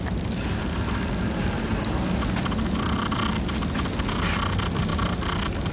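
Sand poured from a cup into a plastic bucket in a few short runs, a grainy hiss with fine ticks, over a steady low room hum.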